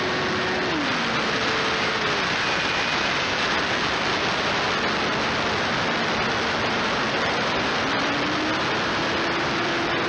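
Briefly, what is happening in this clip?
Electric motor and propeller of a foam RC plane, heard from a camera on board.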